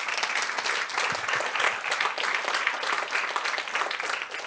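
Audience applauding, many people clapping steadily, fading out near the end.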